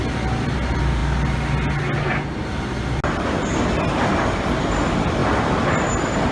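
Sawmill machinery running: loud, continuous noise of board conveyors and the lumber sorting line. A low steady hum is heard for the first couple of seconds, then dies away.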